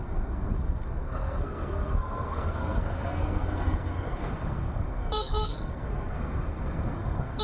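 Motor scooter horn beeping: two quick toots about five and a half seconds in, then a longer toot near the end. Under it runs a steady low rumble from the ride.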